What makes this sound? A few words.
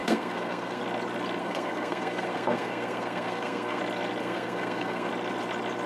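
aquarium filter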